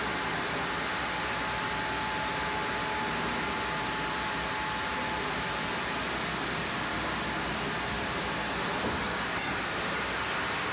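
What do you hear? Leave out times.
Sawmill band saw headrig cutting a log of Japanese kalapanax (sen): a steady, dense hiss of the blade running through the wood.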